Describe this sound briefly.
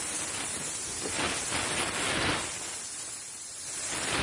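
High-pressure steam jetting from a steam cleaner's spray gun.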